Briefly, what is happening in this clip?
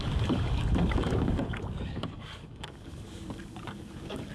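Water splashing and sloshing beside a sit-on-top kayak as a swimmer in the water moves against its side.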